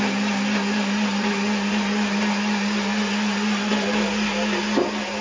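Electric countertop blender running steadily under load, its motor giving a constant hum with a whirring hiss above it. It is powered from a DIY LiFePO4 battery power station's outlet.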